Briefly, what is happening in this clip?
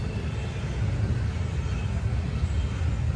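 Double-stack intermodal container train rolling past: a steady low rumble of well-car wheels on the rails.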